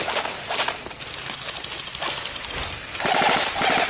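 Airsoft guns firing: scattered single shots, then two rapid bursts of fire about three seconds in.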